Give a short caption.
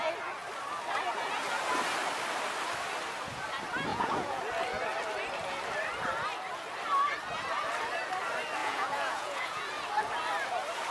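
Many voices of a crowded beach, children and adults shouting and chattering over one another, with small waves washing in and water splashing.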